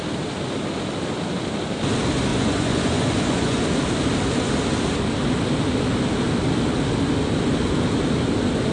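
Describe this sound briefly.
Steady drone of a turboprop transport aircraft's engines and rushing air, heard from inside the cabin.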